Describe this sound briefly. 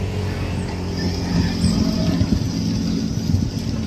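Steady low rumble of riding a bicycle: wind buffeting the phone's microphone and tyres rolling on the road, with a few faint clicks.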